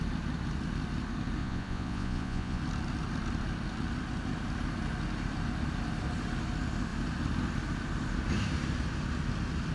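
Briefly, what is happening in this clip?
Sport motorcycle engine running under way with wind noise on the microphone.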